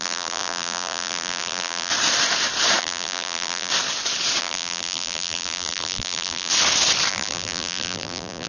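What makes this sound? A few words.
plastic bag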